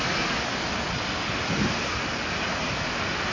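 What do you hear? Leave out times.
Airbus A321neo's CFM LEAP-1A turbofan engines running on the runway.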